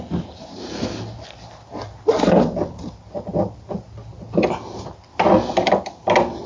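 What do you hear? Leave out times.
Flare-nut wrench working a rusted brake line fitting loose at a rear brake caliper, with irregular metal clicks and knocks as it is turned in short strokes.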